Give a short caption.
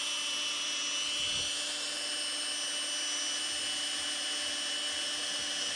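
Makita cordless drill running at a steady speed, its bit drilling a hole all the way through a metal part of a small milling machine. The drill's pitch stays even.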